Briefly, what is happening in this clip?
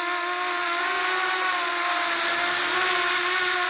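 Walkera Runner 250 quadcopter's brushless motors and propellers, heard from on board: a steady, high multi-toned whine whose pitch rises and falls as the throttle changes.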